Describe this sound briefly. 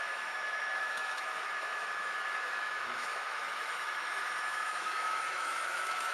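H0-scale model train running along three-rail track: a steady high whine from the locomotive's electric motor over the rattle of wheels rolling on the rails.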